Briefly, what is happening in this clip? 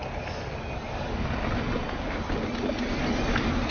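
Yeti SB130 mountain bike rolling fast down a dirt singletrack: tyre noise and wind on the microphone, with the bike rattling and knocking over bumps. It gets louder as speed builds.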